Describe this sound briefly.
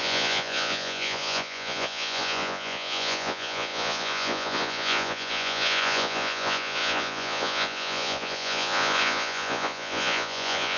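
British Rail Class 33 diesel locomotive 33063 hauling a train, heard from an open carriage window down the train: its Sulzer eight-cylinder diesel engine working along with the rush of air and the wheels on the rails.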